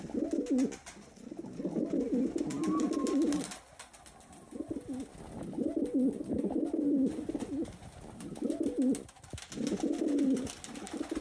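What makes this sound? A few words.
pigeon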